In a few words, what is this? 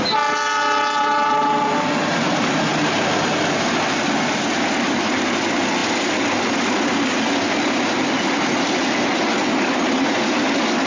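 train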